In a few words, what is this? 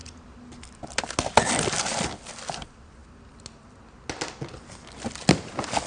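door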